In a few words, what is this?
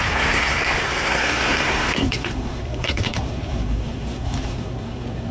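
fuse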